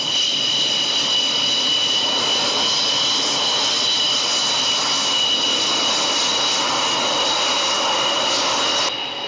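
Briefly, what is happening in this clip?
Twin RD-33 turbofans of a MiG-29 running at taxi power: a loud, steady jet whine, two high steady tones over a rushing hiss.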